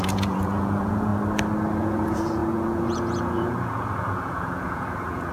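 A motor vehicle's engine running, its pitch rising slowly before it fades out about three and a half seconds in, over a steady low hum; a few faint bird chirps.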